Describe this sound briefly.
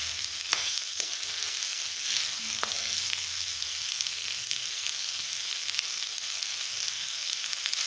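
Chopped capsicum and onion sizzling in hot oil as they sauté in a kadai, a steady frying hiss, with a steel spoon scraping and clicking against the pan now and then as it stirs.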